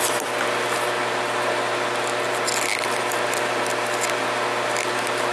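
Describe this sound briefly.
Side cutters snipping off single copper strands of heavy silicone-insulated wire: a few small clicks.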